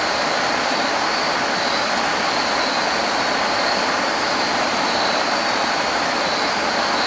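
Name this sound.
stream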